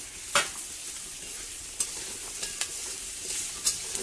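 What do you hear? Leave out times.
Vegetables and fox nuts frying in oil in a metal kadai, with a metal spatula scraping and clicking against the pan.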